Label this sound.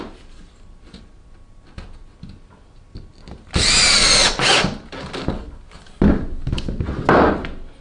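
cordless drill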